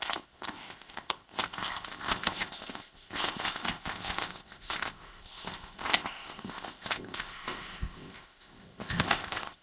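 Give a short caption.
Folded paper instruction manual being unfolded and handled, rustling and crinkling in fits and starts.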